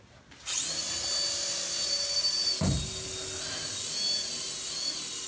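A small hover-ball toy's propeller motor starts about half a second in and runs with a high-pitched whine. A single thump comes about two and a half seconds in, and after it the whine wavers in pitch as the toy hovers.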